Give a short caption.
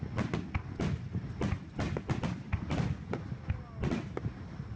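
Aerial firework shells bursting overhead at close range, a rapid run of sharp bangs and crackling.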